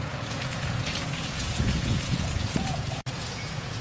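Outdoor ambience: a steady low rumble with scattered faint crackles, broken by a brief dropout about three seconds in.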